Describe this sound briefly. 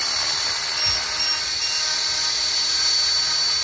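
Align T-Rex 450 Pro DFC radio-controlled electric helicopter flying close and hovering.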